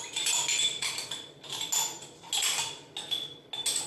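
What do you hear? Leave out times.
A kitchen utensil clinking and scraping against a mixing bowl and yogurt pot in irregular bursts of short clicks, as plain yogurt is spooned into eggs and mixed in.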